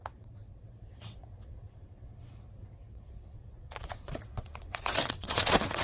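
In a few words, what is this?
plastic wrap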